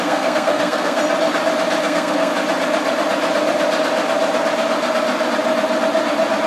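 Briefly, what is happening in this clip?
Vacuum metallizing machine running: a steady mechanical drone with a constant hum, the sound of its pumps and rotating part rack.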